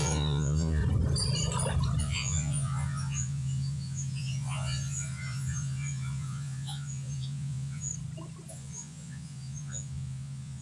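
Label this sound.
water splashing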